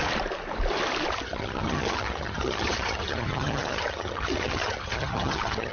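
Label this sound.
wading footsteps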